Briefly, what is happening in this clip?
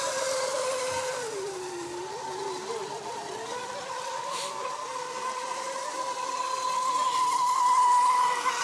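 Several radio-controlled Mini Mono racing model boats running flat out, their motors whining steadily at a high pitch over the hiss of their hulls skimming the water.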